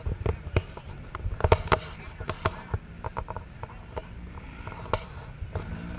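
Irregular sharp knocks and pops over a low rumble, with a side-by-side UTV's engine note rising and falling about five and a half seconds in as the machine passes close by.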